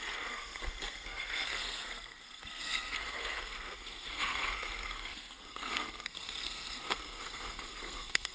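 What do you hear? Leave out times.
Snowboards sliding over packed snow: a scraping hiss that swells and fades as the edges carve each turn. Wind buffets the microphone with a low rumble throughout.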